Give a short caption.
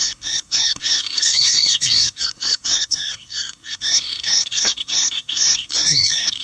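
Bird-lure recording of small songbirds: a busy, unbroken mix of rapid high chirps and harsh chattering, blending a kehicap (black-naped monarch) distress call with noisy sogok ontong and sirtu chatter, made to draw small birds down.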